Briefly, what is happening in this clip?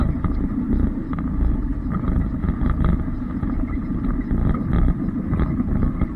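Off-road 4x4 vehicle's engine running while driving, a steady low rumble with a few sharp knocks along the way.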